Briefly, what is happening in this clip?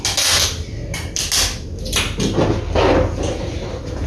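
Handling of rubber party balloons being fixed to a wooden cabinet: scattered short rustles and knocks.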